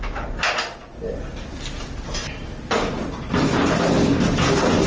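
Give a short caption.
Sheet-metal shelf being handled and fitted into a steel storage cabinet: scattered metal knocks and scrapes.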